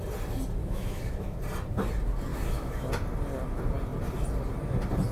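Steady low rumble inside a moving regional rail passenger car, with a few sharp clicks about two and three seconds in.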